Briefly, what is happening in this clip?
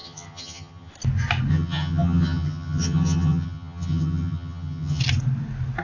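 Close-up eating sounds: wet clicks and smacks of fingers mixing rice with curry and of the mouth.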